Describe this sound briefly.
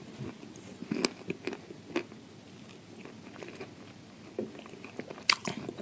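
Close-miked eating: hard, dry clay chunks being bitten and crunched between the teeth, an uneven run of sharp crunches with chewing in between.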